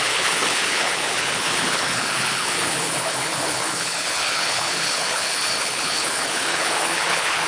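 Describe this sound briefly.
A train running: steady rumbling, hissing noise with no clear rhythm.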